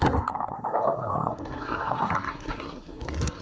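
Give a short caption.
Muffled underwater sound picked up by a camera held below the surface: water gurgling and rumbling against the mic.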